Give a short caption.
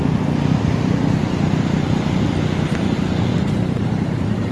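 Steady street traffic noise from cars driving past, mostly a low even rumble with no distinct single events.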